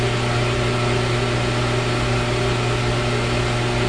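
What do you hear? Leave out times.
Steady low electrical hum with a faint hiss and no other events: room tone.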